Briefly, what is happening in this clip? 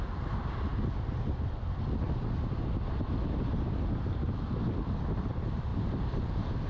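Steady, loud wind buffeting the microphone of a camera on a road bike moving at about 40 km/h.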